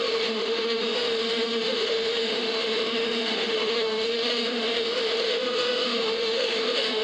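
Many honeybees flying around their hive, a steady dense buzz of wings.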